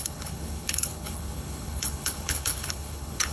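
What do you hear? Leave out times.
Click-type torque wrench ratcheting in short runs of sharp clicks on the cylinder head bolts, bringing them to 25 N·m on the first tightening pass.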